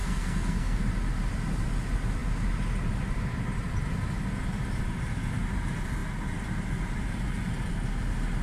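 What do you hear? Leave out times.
Steady engine and road noise heard from inside a moving car's cabin, with a low rumble throughout.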